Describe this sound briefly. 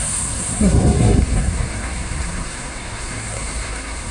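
Diesel engines of Caterpillar hydraulic excavators running under load as they dig and load dirt into a dump truck.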